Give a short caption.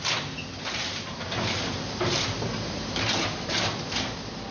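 Hands working very wet sangak dough in a large tub.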